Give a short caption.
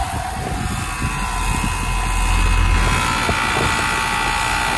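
Carrier Sentry 15 two-ton heat pump outdoor unit running in cooling mode: the condenser fan and compressor hum steadily with a few high steady tones.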